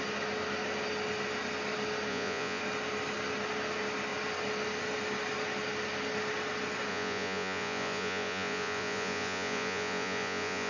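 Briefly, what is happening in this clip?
Milling machine running with a steady mechanical hum, a small drill in its spindle over a steel flange.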